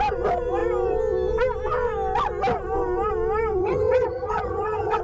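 A dog and two people howling together in long, overlapping, wavering howls, over the low, steady rumble of a truck cab on the road.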